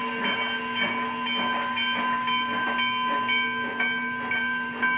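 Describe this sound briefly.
Steam locomotive departing with its passenger train.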